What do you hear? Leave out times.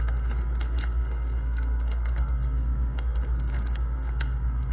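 Clear plastic wrapper of a trading-card pack being peeled and crinkled open by hand, with light clicks of cards being handled.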